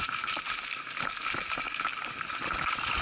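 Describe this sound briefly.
Mountain bike rattling and clattering over a rough dirt singletrack, with many sharp clicks and a steady hum underneath, picked up by a camera mounted on the bike.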